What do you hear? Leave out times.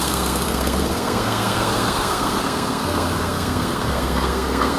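Wind rumbling on the microphone of a bike-mounted camera while riding, with motorcycles going by.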